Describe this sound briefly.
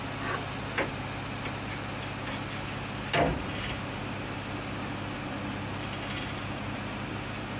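Scattered light clinks and knocks of steel hand tools and parts being handled, over a steady low hum.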